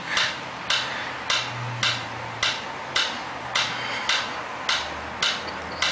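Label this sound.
metronome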